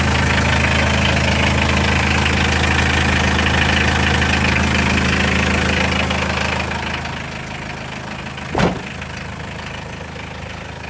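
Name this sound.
truck engine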